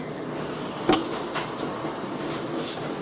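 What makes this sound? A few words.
camera handling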